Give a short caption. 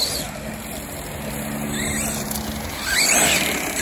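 Arrma Big Rock 3S RC monster truck driving across grass, its brushless electric motor whining in short rising and falling bursts as the throttle is worked.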